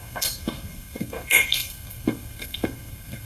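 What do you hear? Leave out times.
Close-miked chewing and biting of a fast-food breakfast, with irregular sharp crunchy clicks.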